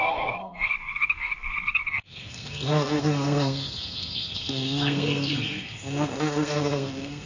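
A frog calling in a fast, steady pulsing trill, cut off abruptly about two seconds in. Then a mass of honeybees buzzing on the comb, the wavering hum swelling and fading three times.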